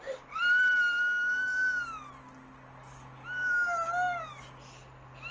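A young child squealing in high-pitched, held calls: one long squeal of nearly two seconds, a shorter one a couple of seconds later, and another starting near the end.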